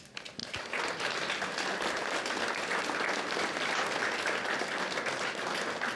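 Audience applauding, many hands clapping, building up within the first second and then holding steady.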